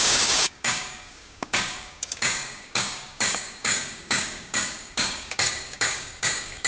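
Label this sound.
air suspension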